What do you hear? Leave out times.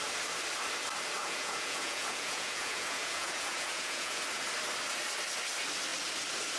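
High-velocity dog grooming dryer blowing air through its hose and nozzle into a thick coat: a steady rushing hiss.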